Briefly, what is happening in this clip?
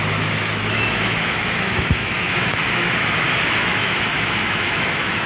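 Wet-road street traffic in the rain.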